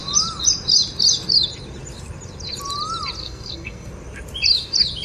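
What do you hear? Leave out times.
Birds calling in mangroves.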